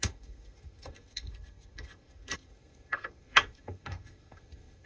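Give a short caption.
Scattered light clicks and taps of small hand tools, a soldering iron and a screwdriver, working on a circuit board inside a metal spot-welder housing.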